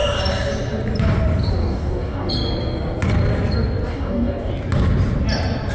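A basketball bouncing on a hardwood gym floor, a few separate thuds ringing in the large hall, with short high sneaker squeaks and players' voices in the background.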